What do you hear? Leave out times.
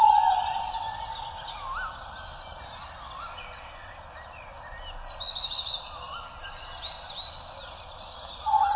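Many birds calling together: repeated short rising calls, with chirps and fast trills above them.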